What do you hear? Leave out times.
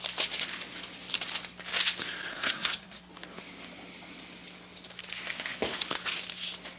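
Bible pages being leafed through to find a passage: quiet, irregular papery rustles and crinkles.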